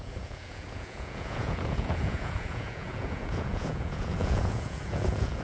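Stormy sea surf breaking and washing up a pebble beach, under strong gusting wind that buffets the microphone. The surge swells about two seconds in and again near the end.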